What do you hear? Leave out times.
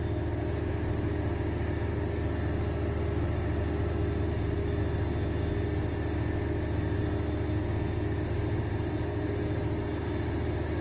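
Deutz-Fahr DX 3.65 tractor's air-cooled four-cylinder diesel running steadily under load, driving a Pöttinger NovaDisc 265 disc mower while mowing grass, heard inside the cab.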